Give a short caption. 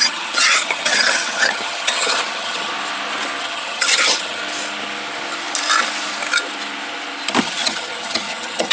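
Irregular scrapes, clinks and knocks of hand work with metal tools or utensils on a hard surface, over a faint steady hum.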